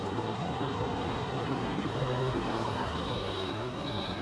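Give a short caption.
City road traffic on a wet road.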